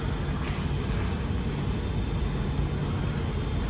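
Steady low hum of airport lounge room tone, with a faint click about two-thirds of a second in.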